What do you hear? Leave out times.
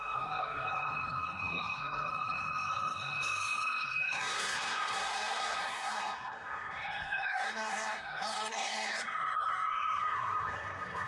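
FDNY fire engine sirens and air horns. Sirens wail up and down.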